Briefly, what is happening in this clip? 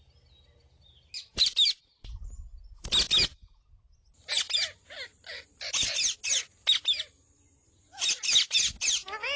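Indian ringneck parakeets calling.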